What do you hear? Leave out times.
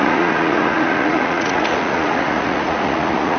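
Steady street traffic noise, a continuous hum of passing cars that fades slowly, with a few faint clicks.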